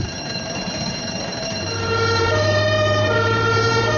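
Two-tone emergency-vehicle siren (German 'tatütata' Martinshorn) alternating between a lower and a higher note about every three quarters of a second. It comes in clearly about two seconds in, over a steady low engine hum.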